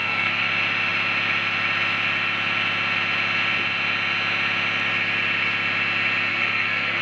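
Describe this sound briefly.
Caterpillar diesel engine of a Ford 9500 boom truck running steadily to power the crane while its boom and hook are moved, with a steady high whine over the engine.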